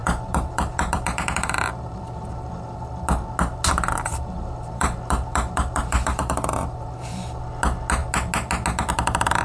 Sound effects > Objects / House appliances
SPRTIndor-Blue Snowball Microphone, CU Ping Pong, Ball, Drops Nicholas Judy TDC
Ping pong ball drops.
drop, foley, ball, Blue-brand, Blue-Snowball, ping-pong